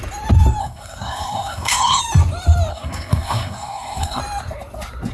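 Thin, high whimpering from a young canid: about five short whines in a row, some wavering in pitch, mixed with a few low thumps, the loudest about half a second in.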